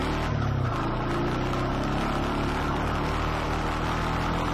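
Honda ATV engine running as the quad is ridden along a trail: a steady drone that rises and falls slightly in pitch about half a second in, then holds even.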